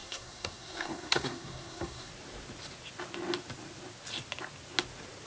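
Irregular light clicks and taps with short rustles from handling the tarantula's shipping container and its tissue packing while coaxing the spider out.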